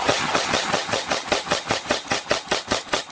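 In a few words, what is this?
pistol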